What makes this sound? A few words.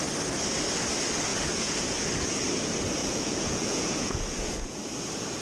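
surf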